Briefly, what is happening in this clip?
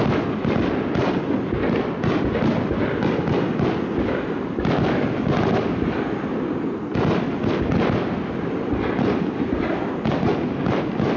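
Aerial fireworks bursting.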